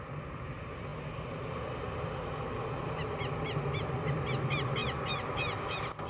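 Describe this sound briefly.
Steady airliner engine rumble, broken by abrupt cuts between clips.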